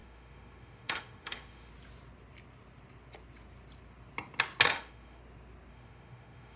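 A few sharp clicks and knocks of small hard craft supplies handled on a tabletop: a couple about a second in, then a louder quick run between four and five seconds in.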